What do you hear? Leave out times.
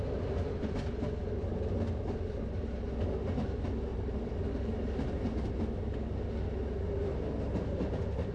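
Railroad motorcar (track speeder) running along the rails: a steady engine drone over a heavy rumble from the wheels, with a scattering of sharp clicks as the wheels pass over rail joints.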